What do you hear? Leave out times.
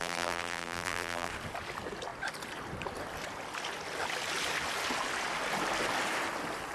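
Choppy water rushing and splashing against a sea kayak's hull as it surfs small waves downwind, mixed with wind buffeting the microphone.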